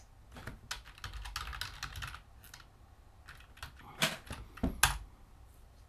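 Typing on a computer keyboard: a quick run of keystrokes, then two louder clacks about four seconds in.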